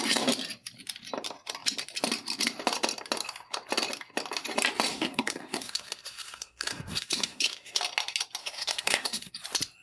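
Flathead screwdriver prying the rear clips off a halogen headlight projector's chrome bezel, then the bezel being worked loose by hand: a dense, irregular run of clicks, scrapes and rattles of plastic and metal parts, with a louder knock about six and a half seconds in.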